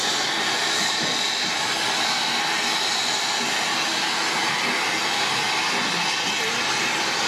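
Steady, even hiss of steam from an 1888 LNWR 'Coal Tank' 0-6-2T tank engine standing in steam, without exhaust beats.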